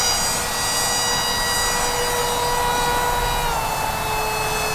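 Small coreless electric motor and 60 mm propeller of an Eachine Mini Wing Dragon RC plane whining in flight, a steady high buzz that drops slightly in pitch about three and a half seconds in.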